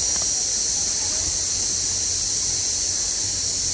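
Steady high-pitched drone of insects, a cricket-like chorus, holding one even pitch without a break.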